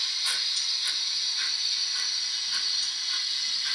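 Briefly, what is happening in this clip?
Model steam-locomotive sound from the Zimo MX648R decoder and 28 mm tender speaker in a Hornby GWR 28xx 2-8-0, playing a Mr Soundguy sound file.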